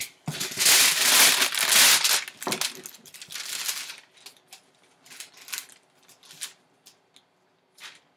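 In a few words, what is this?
plastic wrap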